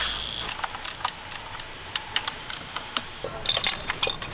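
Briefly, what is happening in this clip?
Clicks and knocks of hand tools and hard plastic and metal parts as a new rocker (valve) cover and its fittings are put onto a BMW B58 straight-six engine.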